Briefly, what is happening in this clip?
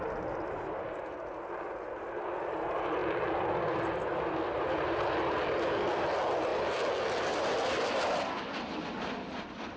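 An Avro Vulcan B2 bomber's four Rolls-Royce Olympus turbojets at high power on a fast pass. The jet noise builds to a loud, crackling peak.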